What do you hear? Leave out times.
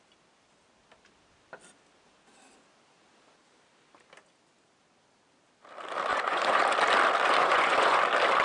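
A mass of freshwater stream snails being scrubbed by hand in a plastic basin of water, their shells clattering and grinding against one another.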